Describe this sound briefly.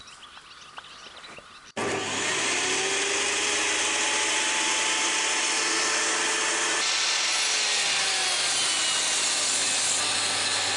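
Electric saw cutting wooden boards.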